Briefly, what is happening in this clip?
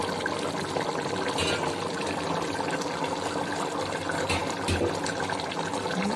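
Watery chicken curry boiling steadily in a large pot. A metal ladle stirs through it and knocks against the pot a few times.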